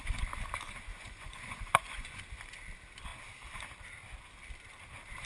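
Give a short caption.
Mountain bike riding over a rough dirt trail.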